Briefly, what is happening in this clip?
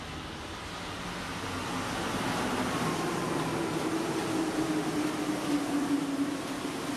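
Alstom NS93 rubber-tyred metro train approaching and pulling into a station, growing steadily louder as it nears.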